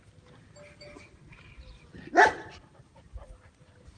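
Caucasian Mountain Dog puppy giving a single short bark about two seconds in.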